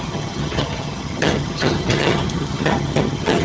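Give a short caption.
Irregular small clicks, taps and rustles of fingers handling electrical cable cores and working them into the screw terminal blocks of a plastic ceiling rose.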